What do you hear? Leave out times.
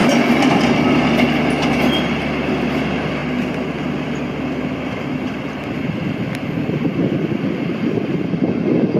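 Network Rail Class 73 electro-diesel locomotive 73952 passing close by under diesel power, running light.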